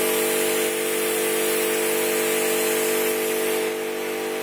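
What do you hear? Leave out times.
Compressed air hissing from a gravity-feed paint spray gun laying clearcoat, the hiss growing and easing as the trigger is worked.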